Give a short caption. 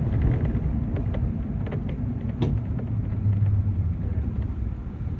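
City bus engine and tyre rumble heard from inside the moving bus, with a few sharp knocks or rattles along the way.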